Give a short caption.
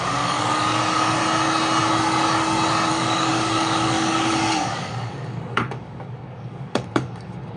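Toothbrush bristles scrubbing carbon soot off a circuit board, a quick run of small scratchy clicks.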